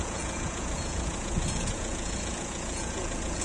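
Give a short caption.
Railroad level-crossing warning bell of the classic type ringing steadily while the crossing is active, over the low idle of a city bus waiting at the barrier.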